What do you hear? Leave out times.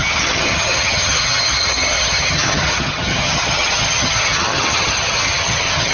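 Double-strand barbed wire machine running, twisting the line wires and winding the finished barbed wire onto its take-up reel.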